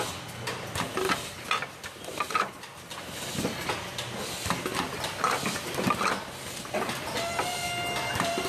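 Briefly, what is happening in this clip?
Heat-transfer printing machine for silicone sealant cartridges running: irregular clicks and clacks of cartridges and machine parts over a steady mechanical noise.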